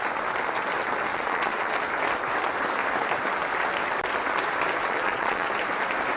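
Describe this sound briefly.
Audience applauding steadily, a dense, continuous clapping of many hands.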